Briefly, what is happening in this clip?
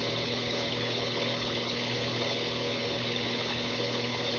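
Mini mill spindle running at a steady speed as a 30-degree carbide end mill cuts the angled wall of a slot.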